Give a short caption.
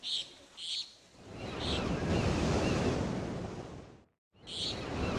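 Birds chirping in short high bursts.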